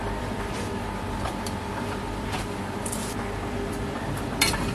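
Light clicks and scrapes of a plastic spoon at a salt jar and a spatula stirring chopped bottle gourd in a metal kadhai, with a sharper knock of the spatula against the pan near the end, over a steady background hum.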